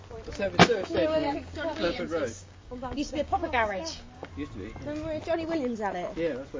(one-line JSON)
{"title": "Walk Three: Back of the garage", "date": "2010-10-04 16:38:00", "latitude": "50.39", "longitude": "-4.11", "altitude": "84", "timezone": "Europe/London"}